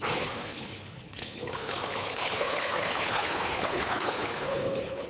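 Crowd applauding, growing louder about one and a half seconds in.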